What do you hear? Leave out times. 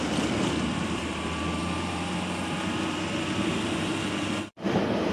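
Truck engine and road noise heard inside the cab while driving along the highway.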